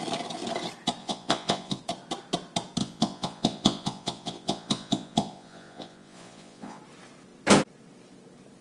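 Wooden pestle pounding cumin seeds in a wooden mortar: rapid, even knocks at about four a second, stopping a little past halfway, followed by a single louder knock near the end.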